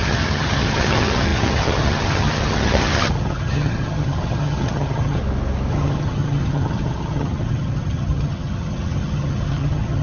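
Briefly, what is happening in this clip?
Wind and sea hiss on the microphone.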